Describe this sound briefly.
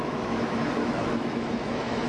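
Shinkansen bullet train pulling into the platform: a loud rush of air and rolling noise over a steady low hum.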